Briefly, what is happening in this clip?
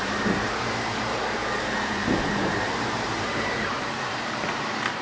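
Shark upright vacuum cleaner running on carpet with a steady motor whine.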